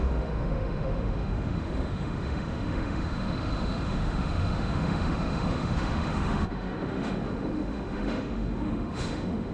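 City tram passing close by, a continuous rumble from its wheels on the rails with a thin steady whine above it. The sound cuts off abruptly about six and a half seconds in, giving way to quieter street noise.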